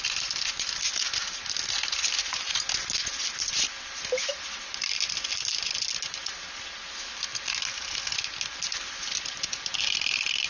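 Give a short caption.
Plastic casing of an Acer LCD monitor being handled and fitted back together: scattered clicks, rattles and short scraping rasps at irregular intervals.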